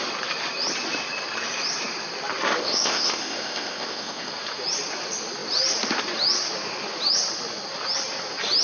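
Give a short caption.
Outdoor insect chorus.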